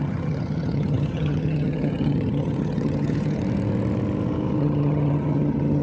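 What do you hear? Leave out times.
A procession of touring motorcycles riding past one after another, their engines running in a steady loud mass. The engine notes rise and fall as individual bikes pass close.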